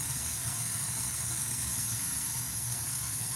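Burnham ES2 gas boiler firing, its burners running with a steady, even rushing hiss over a low hum.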